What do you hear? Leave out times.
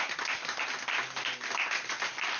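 A small group applauding, with many hands clapping in a dense, irregular patter.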